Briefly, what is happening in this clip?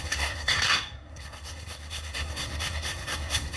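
A peeled apple being rubbed back and forth on a flat stainless-steel hand grater: a fast, even run of rasping strokes.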